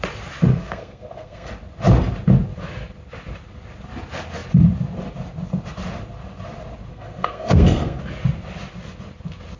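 A few separate knocks and thumps with faint handling noise between them, the loudest about four and a half and seven and a half seconds in.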